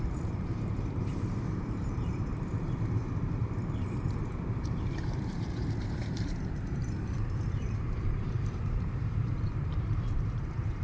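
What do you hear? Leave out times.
Steady low rumble of wind buffeting the microphone.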